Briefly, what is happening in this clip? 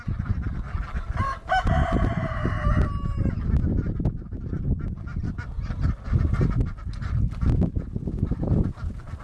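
A flock of ducks quacking and chattering continuously.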